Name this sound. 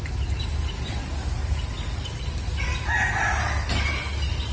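rooster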